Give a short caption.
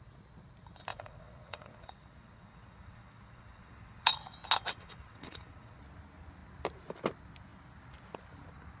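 A metal pot lid clanking against a stainless steel pot.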